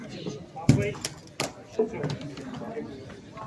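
Chatter of voices, with two sharp knocks, the first and loudest a little over half a second in and the second just under one and a half seconds in.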